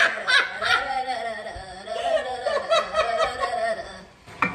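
Two women laughing together, the laughter dying away about four seconds in.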